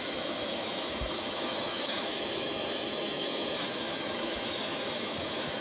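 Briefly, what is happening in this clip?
Electric air pump running steadily with a constant high whine, blowing air through a hose into the valve of a large vinyl inflatable.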